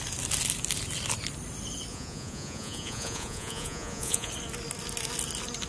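An insect buzzing, with soft crackling and rustling in the first second or so as fingers pull apart the charred skin of a grilled fish on banana leaves.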